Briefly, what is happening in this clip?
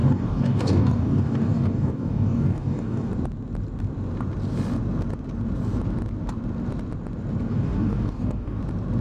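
A car driving along a winding road, heard from inside the cabin.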